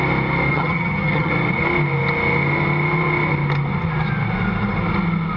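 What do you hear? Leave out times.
Off-road vehicle's engine running under load while driving across sand dunes, its pitch rising and falling slowly as the throttle changes.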